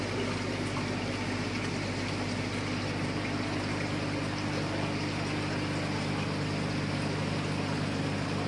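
Aquarium air stones bubbling steadily, water churning at the surface, with a low steady hum underneath.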